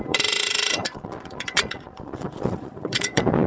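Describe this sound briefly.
Hand ratchet clicking while tightening the hub bolts of a belt sheave on a pumping-unit jack shaft.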